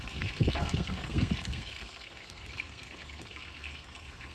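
Chicken pieces sizzling in hot frying oil, a steady crackling hiss, as they are lifted out after the first fry of a double fry. A few low bumps in the first two seconds.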